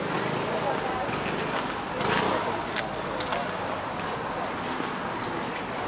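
Outdoor street ambience: indistinct voices of people talking nearby over a steady background of urban traffic noise. A short louder noise comes about two seconds in, followed by a few light clicks.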